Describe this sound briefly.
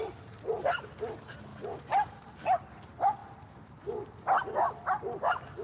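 Dog barking again and again in short, quick barks and yips, in irregular runs, as dogs play and chase each other.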